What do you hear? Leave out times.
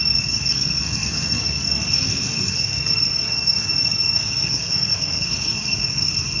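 Insect chorus droning outdoors: a steady, unbroken high-pitched whine over a low rumble.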